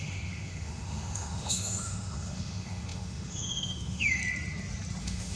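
High-pitched animal calls over a steady low rumble: one near the start and a louder one about three and a half seconds in, each sliding down in pitch and then held briefly, with a short rapid chattering call just before the second.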